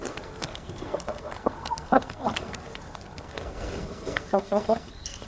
Recorded inside the chicken coop while the birds wander about pecking food and socialising. I used 2x Sennheiser MKH 8020s and a Mix Pre 6 II .
England, United Kingdom, 6 April, ~12:00